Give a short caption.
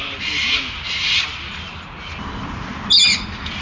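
Birds calling on and off.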